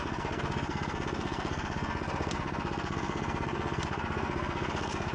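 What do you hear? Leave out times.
Small Motor Sich engine running at a steady speed under way, with a fast, even firing beat that holds the same pitch throughout.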